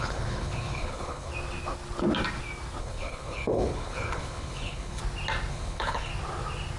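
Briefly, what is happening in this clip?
A few sharp knocks, the first the loudest, as billiard balls are handled and set down on the pool table. Small birds chirp faintly throughout.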